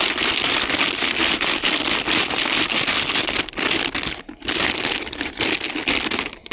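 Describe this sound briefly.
Plastic groundbait bags crinkling and rustling as dry feeder groundbait is poured out and mixed by hand.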